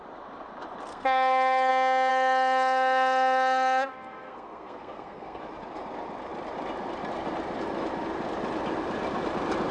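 ČD class 749 'Bardotka' diesel locomotive sounding one long, steady horn blast of about three seconds, starting about a second in. Afterwards the running of the locomotive and its train grows steadily louder as it approaches.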